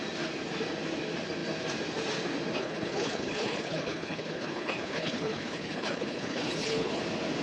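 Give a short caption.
Freight cars of a Union Pacific manifest train rolling past steadily: a continuous rumble and rattle of steel wheels on rail, with scattered clicks as wheels cross rail joints.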